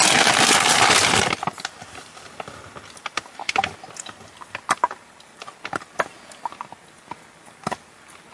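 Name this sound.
plastic bag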